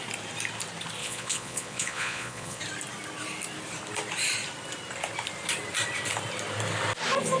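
Mouth sounds of eating by hand: chewing soft stewed potatoes and sucking food off the fingers, with scattered small lip smacks and clicks.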